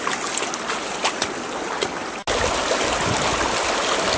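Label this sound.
stream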